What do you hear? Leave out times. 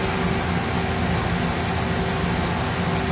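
Steady hum of a Mazak Integrex 650 CNC mill-turn machine with a few low held tones, even and unchanging throughout.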